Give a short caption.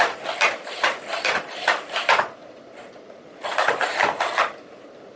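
Aldebaran NAO humanoid robot walking in short bouts: a quick clicking clatter of its steps and joints on the hard floor.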